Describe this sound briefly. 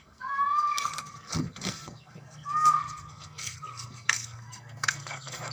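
Young chickens in a brooder peeping and chirping, many short high rising peeps.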